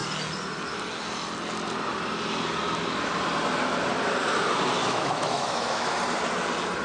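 Electric hair clipper running with a steady buzz while cutting a man's hair close to the head.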